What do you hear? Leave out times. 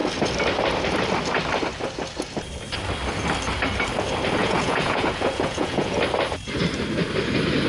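Train running along its track: a steady rattle full of rapid clicking from the wheels on the rails.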